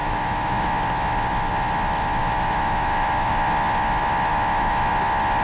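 Steady electrical hum, a held tone with fainter overtones that slowly swells, over the hiss of an old film soundtrack.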